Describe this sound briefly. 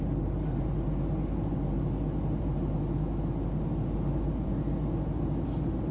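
Steady cabin noise of a Boeing 737-700 climbing after takeoff: the low drone of its CFM56-7B turbofans and airflow, heard from a window seat beside the wing.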